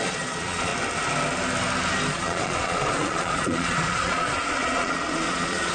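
Electric hair clippers buzzing steadily as they cut along the top of a head, with one brief tap about three and a half seconds in.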